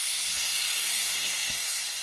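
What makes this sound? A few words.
gas venting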